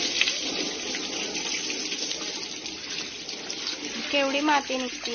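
Steady stream of water from a garden hose running over a scooter's front wheel and mudguard and splashing onto the wet ground as it is washed.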